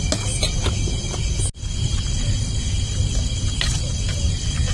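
A metal spoon clinks sharply against a steel plate three times, twice close together near the start and once near the end. Under it runs a steady high chirring of night insects.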